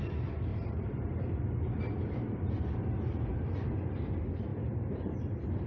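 Tatra KT3UA tram running along the track, heard from inside the passenger car: a steady, loud rumble of wheels on rails and the car body, with no breaks.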